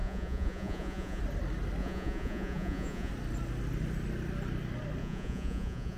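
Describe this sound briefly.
City street ambience.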